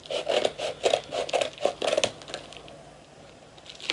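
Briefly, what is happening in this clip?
Yellow paper mailer envelope being cut and torn open with scissors.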